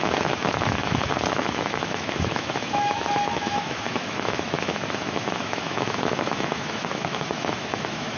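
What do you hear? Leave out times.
Heavy rain pouring steadily, with a dense patter of drops striking nearby surfaces.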